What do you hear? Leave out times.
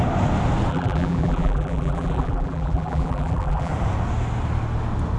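Steady rumble of road traffic on a highway bridge, with no distinct events standing out.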